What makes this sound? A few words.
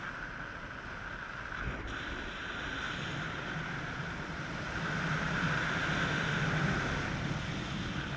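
wind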